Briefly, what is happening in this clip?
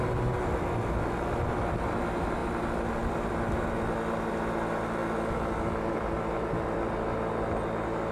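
Motor scooter's engine running steadily under way, its pitch drifting gently up and down as the speed changes.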